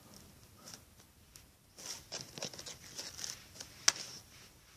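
Slime being squished and pulled in the hands, giving quiet sticky crackles and small clicks, busier from about two seconds in, with one sharper click about four seconds in.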